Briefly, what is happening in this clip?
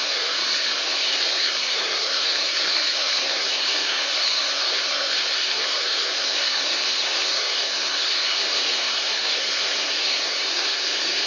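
Hair dryer running steadily at one speed, a continuous airy whoosh.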